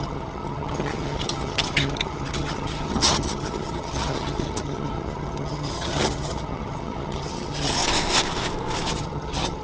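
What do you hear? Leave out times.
Scattered light knocks and clicks from fried donuts and kitchen utensils being handled on plastic trays, over a faint steady kitchen hum.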